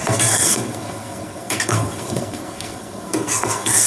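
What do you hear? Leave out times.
Metal perforated skimmer clinking against a stainless steel pot while it stirs milk curdling with vinegar, with a few short splashy swishes of the liquid.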